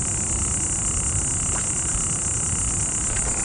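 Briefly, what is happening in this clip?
Steady high-pitched chorus of insects.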